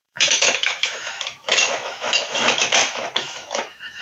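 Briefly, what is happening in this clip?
Large plastic toy building bricks clicking and clattering as a toddler handles them and presses them onto a brick-built toy train. The rattling comes in irregular bursts.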